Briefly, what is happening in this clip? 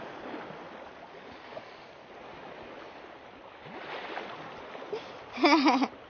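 Sea water rushing and splashing along the bows of an aluminium sailing catamaran under way.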